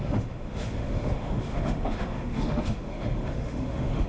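Narrow-gauge railway carriage running along the track, with a steady low rumble and irregular clicks of the wheels over rail joints.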